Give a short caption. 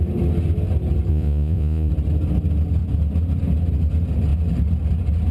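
Car engine idling steadily, heard from beneath the car.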